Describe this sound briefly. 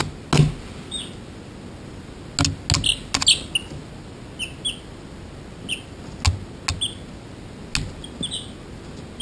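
Baby chicks (Barred Rocks and Ameraucanas) pecking at the camera, a string of sharp, irregular taps, often two or three in quick succession. Short, high peeping comes in small groups between the taps.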